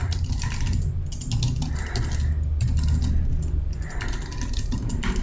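Typing on a computer keyboard: a run of quick, irregular key clicks as a line of text is entered.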